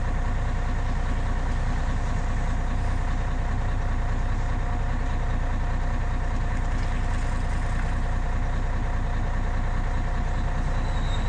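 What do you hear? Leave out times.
Scania city bus's 11-litre DSC 11 diesel idling while stopped.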